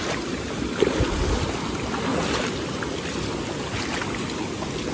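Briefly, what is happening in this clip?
Shallow river rushing over stones, with a few separate splashes as feet wade through the water.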